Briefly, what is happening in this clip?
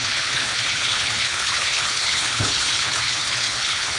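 HO scale model trains running past on the layout track: a steady rushing rattle of small wheels on rail with a low motor hum.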